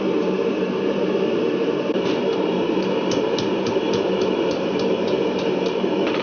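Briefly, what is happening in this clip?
Hand hammer striking hot steel on an anvil while forging a sickle blade.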